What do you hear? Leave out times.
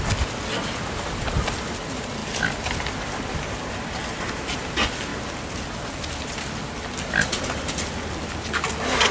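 Outdoor background by the water: a steady low hum of ambient noise with scattered light clicks and a few short, high bird chirps.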